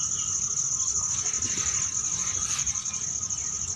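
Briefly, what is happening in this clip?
A steady, high-pitched insect chorus, with short bird chirps scattered through it and occasional rustles and knocks.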